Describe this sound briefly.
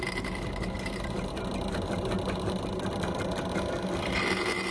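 Bench grinder wheel grinding the teeth of a steel saw blade in bursts.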